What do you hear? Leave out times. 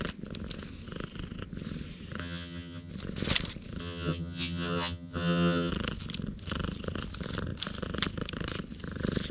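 Black stray cat purring loudly and steadily while it is stroked, close up, with frequent rustles and clicks close by.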